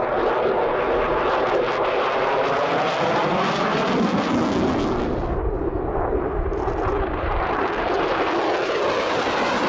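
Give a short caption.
F-16 Fighting Falcon jet flying overhead at a display: loud, continuous jet noise with a slow sweeping, phasing whoosh as the aircraft moves across the sky.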